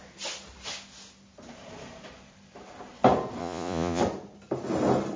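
Cookware being handled on a kitchen counter: a sharp knock about three seconds in, followed by a rough scraping noise lasting over a second, then a second, shorter scrape near the end.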